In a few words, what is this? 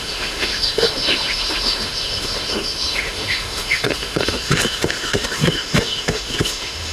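digging tool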